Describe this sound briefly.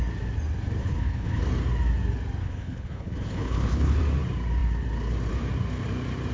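Honda Dio scooter's single-cylinder four-stroke engine running, heard at the exhaust, its speed rising and falling several times.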